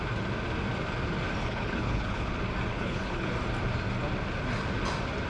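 1896 single-truck streetcar No. 578 running along the track: a steady noise of steel wheels on rail and its GE 1000 traction motors, with a faint steady whine over it.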